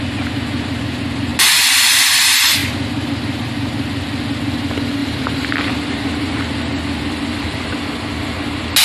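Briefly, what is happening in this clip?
Ford Mustang's engine idling steadily while its nitrous oxide purge valve fires three loud hissing blasts.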